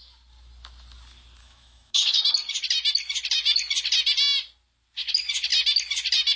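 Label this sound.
birds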